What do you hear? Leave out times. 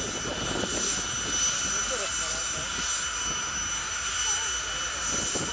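Jet car's turbine engine running while parked, a loud steady whine made of several high tones held throughout.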